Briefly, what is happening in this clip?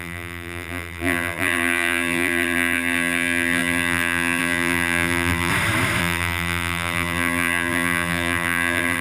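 Motocross bike engine revving hard on a dirt track. The pitch climbs and falls again and again as the rider accelerates, shifts and backs off for corners.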